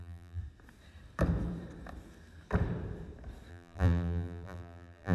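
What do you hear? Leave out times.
Feet landing hard during repeated box jumps on a plyo box.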